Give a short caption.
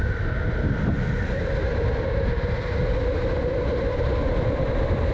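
Electric go-kart's motor whining, its pitch rising and falling as the kart speeds up and slows through the corners, over a steady low rumble of tyres and chassis, heard from on board the kart.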